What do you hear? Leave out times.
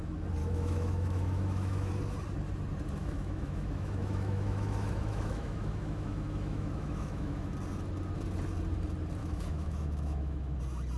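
Tofaş car's four-cylinder engine and exhaust heard from inside the cabin while driving, the revs rising and falling as the car pulls along and changes speed.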